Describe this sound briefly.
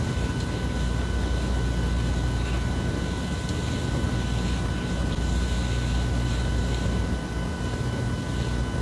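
Steady low hum of a running ventilation unit.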